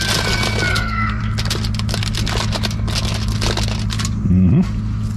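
Meatballs sizzling and popping in butter and oil in a pan, a dense run of crackles for about four seconds over a steady low hum. Over the first second a drawn-out, wavering animal call falls slightly in pitch, and a man's short hum of voice comes near the end.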